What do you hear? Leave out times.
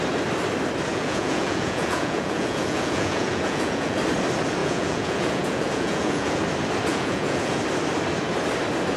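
Covered hopper cars of a freight train rolling past, their steel wheels on the rails making a steady noise.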